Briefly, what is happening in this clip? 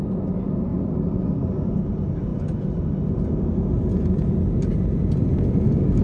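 Jet airliner's engines during takeoff.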